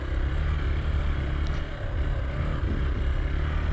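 Hero XPulse 200 4V single-cylinder motorcycle engine running steadily as the bike rides slowly along a rough dirt track.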